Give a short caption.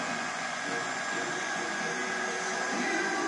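CNC wood router running, its spindle motor giving a steady whirring hiss.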